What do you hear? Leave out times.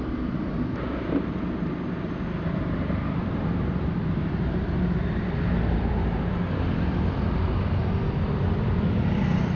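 Steady city traffic and road noise heard from a moving scooter, with a small engine running underneath and other vehicles passing.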